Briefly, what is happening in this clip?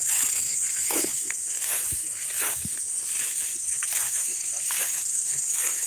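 Steady, high-pitched chorus of insects trilling in the grass and trees, a continuous shrill drone with a fine rapid pulse.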